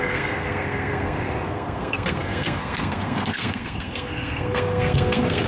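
Phone handling and movement noise over a steady low hum with faint held tones. From about two seconds in come clicks, knocks and rustling, growing louder near the end as a door is opened and passed through.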